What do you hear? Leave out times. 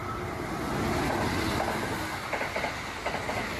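Kintetsu limited express train running through the station at speed without stopping.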